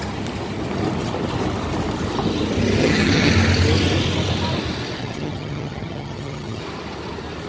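Double-decker bus running close by, a low engine rumble with a rush of noise that swells to its loudest about two and a half to three and a half seconds in, then fades away.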